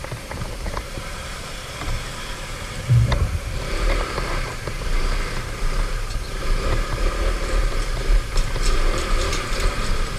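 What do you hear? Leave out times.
Kymco 125 cc scooter ridden in traffic: its engine runs under a heavy low rumble of wind and road noise.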